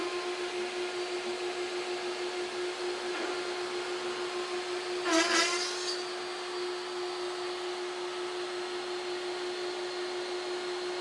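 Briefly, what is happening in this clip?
CNC router's trim-router spindle running with a steady whine alongside a vacuum hose's hiss as it mills aluminium.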